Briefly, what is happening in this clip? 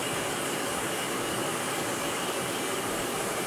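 Steady jet aircraft noise in flight: an even rushing hiss with a faint high whine.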